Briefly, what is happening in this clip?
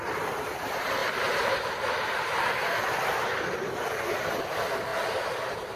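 Wind buffeting the microphone over highway traffic noise.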